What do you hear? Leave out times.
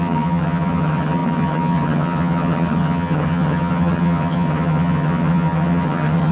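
Sapporo Municipal Subway Tōzai Line 8000-series rubber-tyred train running at a steady speed, heard from inside the car. There is a steady low rumble with a faint constant whine above it.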